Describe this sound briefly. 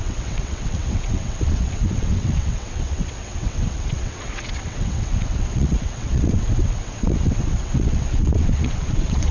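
Wind buffeting the microphone.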